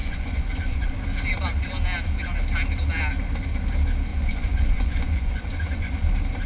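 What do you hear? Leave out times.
Steady, low rumble inside a drag race car's cockpit as the car moves slowly, with a few faint, muffled voices now and then.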